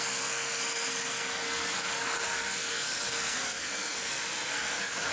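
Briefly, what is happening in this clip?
A Hoover Self Propelled WindTunnel Ultra upright vacuum cleaner running steadily, with a constant motor whine over the rush of airflow.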